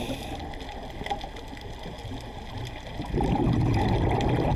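Scuba diver breathing through a regulator underwater. A quieter stretch gives way, about two-thirds of the way in, to a loud bubbling rush of exhaled air.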